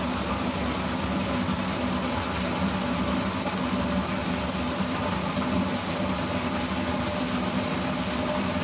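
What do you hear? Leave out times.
Milking shed machinery running steadily: a constant hum with several steady tones that does not change.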